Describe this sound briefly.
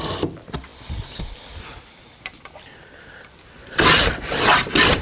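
A Stanley 71½ hand router plane shaving a recess into a pine board.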